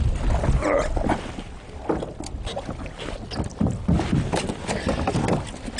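Small boat rocking on choppy water, with waves slapping against the hull and scattered knocks and clicks from the boat and gear.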